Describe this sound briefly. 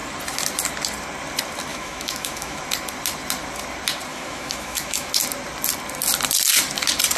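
A foil Pokémon trading-card booster pack torn open by hand.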